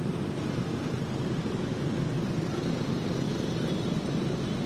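Steady din of busy street traffic, mostly motorbike engines passing close by.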